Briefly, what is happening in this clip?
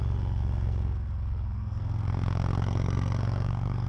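Harley-Davidson Street Glide Special's Milwaukee-Eight V-twin running through a Reinhart DBX45 exhaust at road speed.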